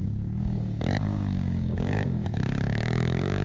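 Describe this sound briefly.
Dirt bike engine running and revving, its pitch rising and falling as it is ridden down a steep gravel slope. Several short bursts of rushing noise sound over it.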